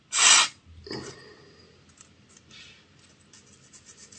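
A short hiss of aerosol contact cleaner sprayed through a straw onto a model locomotive's chassis about half a second in, then faint scraping and clicking of a small tool picking gunk out from around the wheels and axle.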